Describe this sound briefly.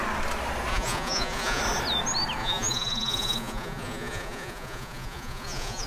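Wild birds chirping outdoors.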